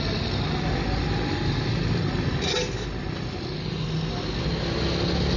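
A steady, low motor-like drone, with one sharp clack about two and a half seconds in.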